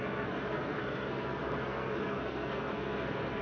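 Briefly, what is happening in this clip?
Small speedboat's motor running steadily at a constant pitch.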